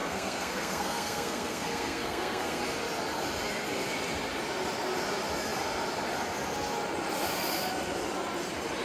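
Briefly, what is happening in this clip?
Steady din of a crowd of shoppers in a large domed hall: many indistinct voices merging into one continuous noise.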